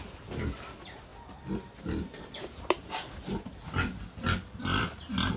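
Domestic pigs grunting, a run of short irregular grunts, with one sharp click about two and a half seconds in.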